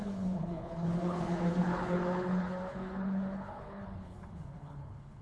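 A motor vehicle passing nearby: a steady engine hum with tyre noise that swells about one to two seconds in and then fades away.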